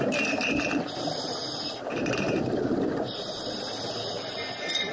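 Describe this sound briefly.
Scuba diver's breathing recorded underwater.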